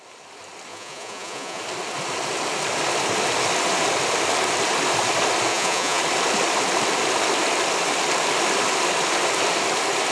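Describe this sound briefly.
Flowing river water.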